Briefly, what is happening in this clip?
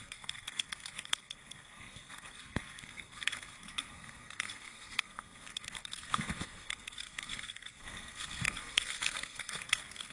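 Mountain bike rolling fast downhill over a rough trail: steady tyre noise with frequent clicks and rattles from the bike as it goes over bumps, and occasional low thumps.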